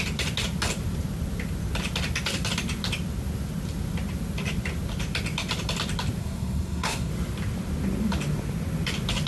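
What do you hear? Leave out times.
Computer keyboard typing in several short bursts of quiet keystrokes.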